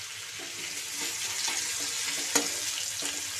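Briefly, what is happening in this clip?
Pumpkin chunks sizzling in hot mustard oil in a metal kadai, with a metal spoon scraping and knocking against the pan several times as the pieces are stirred and scooped out.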